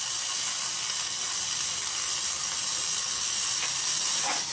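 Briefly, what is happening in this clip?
A spoonful or two of water with spices steaming and sizzling in a hot, dry stainless steel pan, cooked without oil: a steady hiss.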